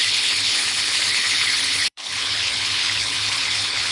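Marinated chicken pieces sizzling in hot oil in a shallow frying pan, a steady hiss that breaks off for an instant about halfway: the oil is hot enough for the chicken to sear.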